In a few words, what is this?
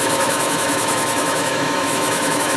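sandpaper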